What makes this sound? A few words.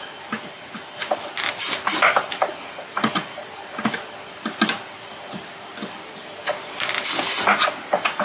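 soldering work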